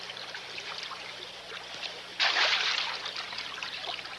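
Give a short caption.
Mountain stream water rushing and splashing over rocks in shallow rapids. It jumps abruptly in loudness several times.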